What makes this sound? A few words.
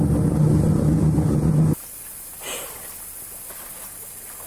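engine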